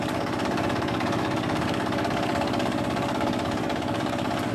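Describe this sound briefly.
Single-cylinder diesel engine of a walk-behind power tiller running steadily with a rapid, even chugging beat as the machine drives along.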